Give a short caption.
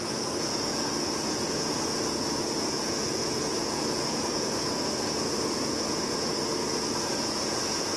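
Polygraph Brehmer 882 sheet-gathering machine running: a steady mechanical clatter with a high whine.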